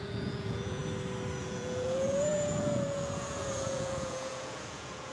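Electric ducted fan whine of radio-controlled model jets in flight. One steady whine is joined by a second that rises in pitch to a peak about two seconds in, when the sound is loudest, then eases off as the jet passes.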